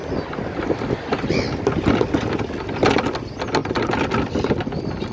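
Wind buffeting the microphone on a moving bicycle, with a steady low rumble and frequent short rattles and clicks.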